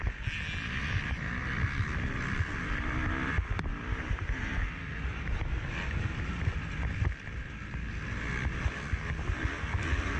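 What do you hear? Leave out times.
Motocross bike engine at race speed, its revs rising and falling over and over, with heavy wind buffeting on the camera's microphone.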